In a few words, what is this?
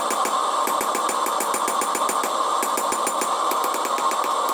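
hammer on anvil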